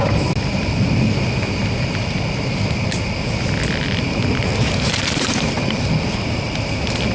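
Steady, faint chirring of crickets and other insects, with a single sharp click a little under three seconds in and a brief burst of rustling around six seconds.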